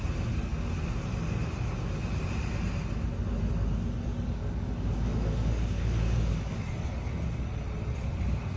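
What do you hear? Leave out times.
Volvo B9TL double-decker bus's six-cylinder diesel engine running as the bus drives, heard from inside the upper deck.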